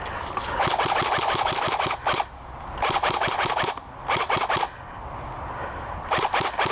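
King Arms Thompson airsoft electric gun (AEG) firing full-auto in four bursts, each a rapid string of sharp clacks; the first and longest lasts about a second and a half.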